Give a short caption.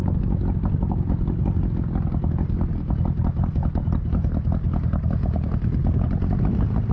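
Small two-stroke outboard motor driving a dinghy at a steady cruising speed, mixed with water rush and wind on the microphone.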